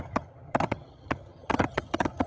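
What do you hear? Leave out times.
Aerial firework shells bursting in a display.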